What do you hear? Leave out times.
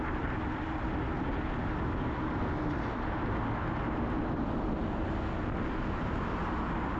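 Steady wind rush and road noise from a Dualtron Thunder 3 electric scooter ridden at speed, around 60 km/h, with the wind rumbling unevenly on the microphone.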